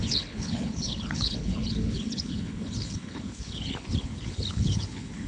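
Wind buffeting the microphone with a steady low rumble, while small birds chirp in short, quick calls again and again in the background.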